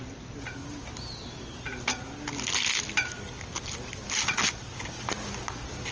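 Scattered rustles and clicks from handling a flag and its halyard snaps, loudest in two short bursts about three and four and a half seconds in, with a sharp click or two after.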